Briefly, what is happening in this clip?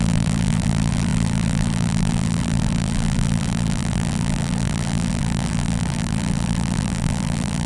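BMW 316i E90's four-cylinder petrol engine idling steadily after a cold start, heard at the tailpipe of its modified exhaust. The engine note eases down slightly as the cold-start fast idle settles.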